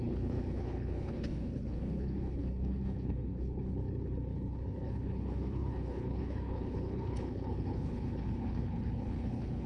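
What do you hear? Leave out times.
Can-Am Renegade 800 ATV's V-twin engine running steadily under throttle.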